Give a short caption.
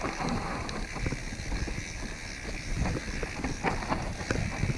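Mountain bike rolling fast down a dirt singletrack covered in dry leaves: a continuous low rumble of tyres and rattling bike, with frequent small knocks from bumps, under wind buffeting the camera microphone.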